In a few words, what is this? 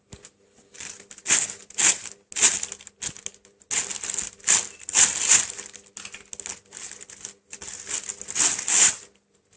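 plastic bag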